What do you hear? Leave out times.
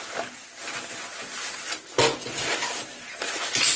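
Rustling of a folding camp chair's nylon fabric seat being unrolled and handled, mixed with light clacks and clinks of its lightweight metal pole sections knocking together and being pushed into the plastic hub. There are a few sharp clicks.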